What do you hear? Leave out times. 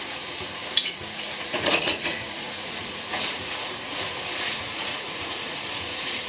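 Glutinous rice sizzling in an oiled frying pan as it is stir-fried, a wooden spatula scraping and turning it with many short strokes.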